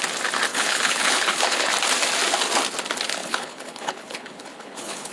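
Plastic padded mailer envelope rustling and crinkling as hands open it and slide the contents out. The rustling is steadiest over the first three seconds or so, then turns faint and sparse.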